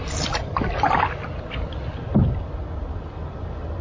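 Single-blade canoe paddle strokes on calm lake water: the blade dipping and pulling, with small splashes and drips. One sharp knock comes about two and a half seconds in.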